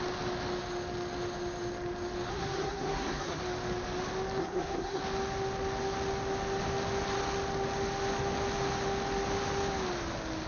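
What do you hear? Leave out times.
Radio-controlled model airplane's motor and propeller heard from on board in flight: a steady droning whine over rushing wind noise.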